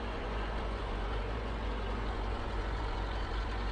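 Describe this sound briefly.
DT-75 crawler tractor's diesel engine running steadily under load as the tractor pushes snow with its front blade, heard close from the bonnet.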